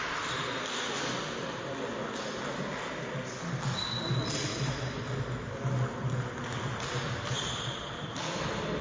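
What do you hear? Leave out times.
Sports-hall background noise with scattered sharp clicks typical of table tennis balls striking a table or the floor, and a few brief high squeaks.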